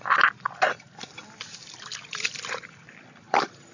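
Wet mud squelching and sucking in several short bursts as a hand and forearm are worked down into a waterlogged crab burrow.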